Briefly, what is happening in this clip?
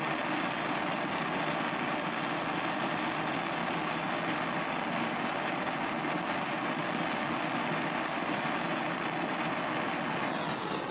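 Propane torch burning with a steady hiss while its flame heats small steel gun screws to a blue-black oxide finish.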